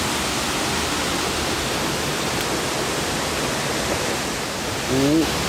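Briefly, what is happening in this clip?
Steady rushing of a mountain-stream waterfall, water pouring and cascading over rock.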